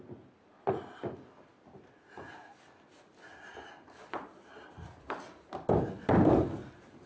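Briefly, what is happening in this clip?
Irregular scraping, rubbing and knocking of a performer's body and hands moving and crawling on a stage floor.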